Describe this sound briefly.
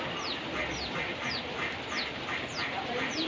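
Small birds chirping.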